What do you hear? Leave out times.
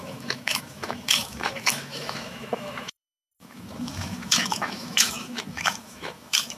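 Close-up chewing and biting on a spicy chicken wing, gnawing skin and cartilage off the bone, with irregular sharp crunches, a few louder than the rest.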